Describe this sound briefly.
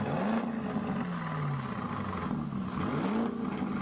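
Bentley Bentayga's 4.0-litre twin-turbo V8, breathing through a Fi Exhaust valvetronic cat-back, revved in repeated short throttle blips.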